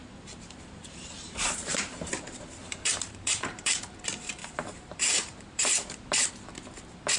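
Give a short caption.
A 5.11 Tactical LMC Recurve folding knife's blade slicing through a sheet of paper.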